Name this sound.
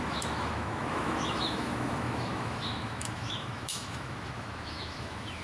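birds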